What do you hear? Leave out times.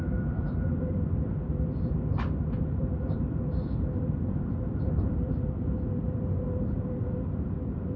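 Cab noise of a BR 186 (Bombardier TRAXX) electric locomotive running at speed: a steady low rumble of wheels on rail with a steady whine from the traction equipment.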